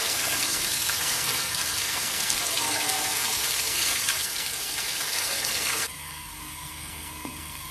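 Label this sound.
ambient noise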